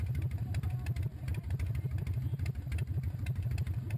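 Motorcycle engine idling with a steady, rapid low pulse.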